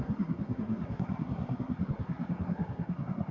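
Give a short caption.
Honda Rebel 500's parallel-twin engine idling steadily at a standstill, an even low pulse of exhaust beats.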